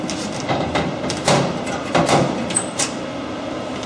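Several sharp knocks and clacks from hardware being handled, the four loudest coming one after another between about one and a half and three seconds in.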